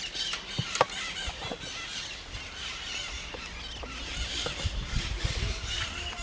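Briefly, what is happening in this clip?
Birds chirping outdoors over low thuds of footsteps and handling.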